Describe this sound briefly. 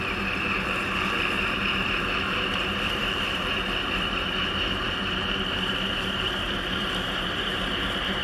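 Ship diesel engines of a harbour tug and container ship running steadily.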